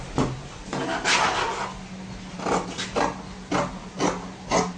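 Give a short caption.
Scissors snipping through scuba knit fabric.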